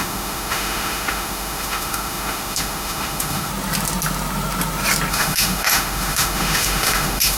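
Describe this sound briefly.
Thin plastic chocolate tray crackling and clicking as it is handled and slid across the table.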